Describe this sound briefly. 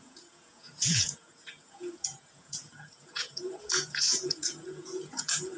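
Wet smacking and slurping of a mouth eating soft ripe mango flesh off the slice.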